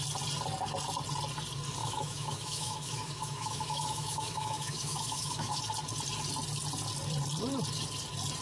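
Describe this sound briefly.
Kitchen tap running steadily into a stainless steel sink, the stream splashing as hands rinse wet puppies under it.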